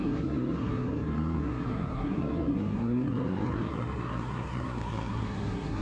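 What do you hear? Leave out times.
Dirt bike engine heard close up from a camera mounted on the bike, its pitch rising and falling again and again with the throttle as it is ridden over sand.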